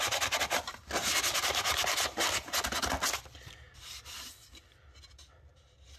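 Sandpaper rubbed by hand over the edge of a plastic model kit part, in quick back-and-forth strokes, smoothing away seam bits as prep work. The strokes come in two runs with a short break about half a second in and stop a little over three seconds in, followed by one faint brief rub.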